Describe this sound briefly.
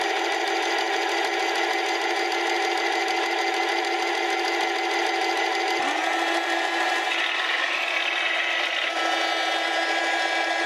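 Simulated tank-engine sound from an RC tank's small onboard sound unit: a steady buzzing hum with no deep bass.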